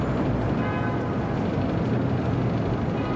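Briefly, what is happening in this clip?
City street traffic: a steady rumble of passing cars.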